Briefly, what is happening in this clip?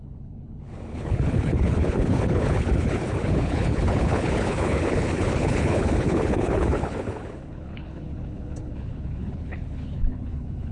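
Surf breaking and washing onto a sandy beach, loud and steady.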